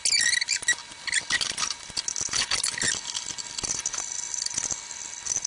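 Fast-forwarded assembly handling: a rapid string of clicks, taps and short high squeaks from screws, metal parts and tools as pinch valves are fastened to a plywood board. A thin high tone sits under it in the second half.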